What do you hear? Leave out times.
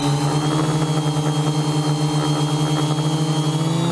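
Electric motors and propellers of a quadcopter drone whirring steadily in flight.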